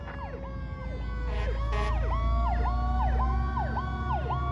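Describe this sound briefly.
Sirens of several antique fire trucks going past one after another, overlapping, each slowly winding up and falling away in pitch, over the rumble of truck engines.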